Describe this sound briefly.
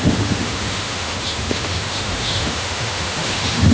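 Heavy rain pouring steadily through a thunderstorm.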